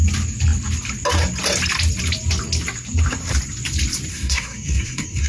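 Dog eating wet rice from a metal bowl: irregular wet chewing, lapping and smacking sounds, a few a second, with a louder smack about one and a half seconds in.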